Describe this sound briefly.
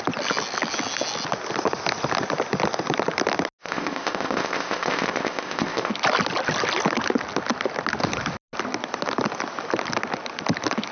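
Rain pattering on a river's surface as countless small drops over the steady wash of flowing water.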